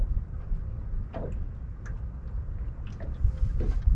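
Wind rumbling and buffeting on the microphone, with light, irregular clicks and ticks over it, roughly one every half second to a second.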